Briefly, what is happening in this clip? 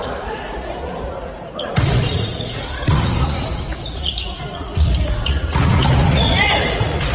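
Indoor volleyball rallies: the ball is struck and hits the floor with sharp slaps, and players shout calls, all echoing in a large gym. Short high squeaks, likely shoes on the court floor, come through between the hits.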